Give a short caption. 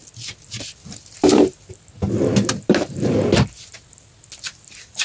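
Things being handled and put down on a desk: scattered knocks, clicks and scrapes.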